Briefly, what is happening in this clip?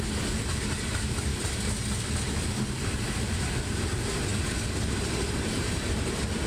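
Loaded coal hopper cars of a freight train rolling past, with a steady noise of steel wheels running on the rails.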